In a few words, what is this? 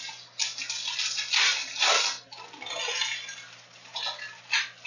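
card pack wrapper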